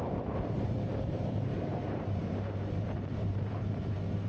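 CFMoto 250NK's single-cylinder engine running steadily at cruising speed, mixed with heavy wind rush on the action camera's built-in microphone and tyre hiss on the wet road.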